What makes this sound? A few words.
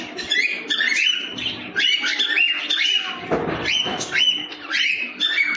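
cockatiel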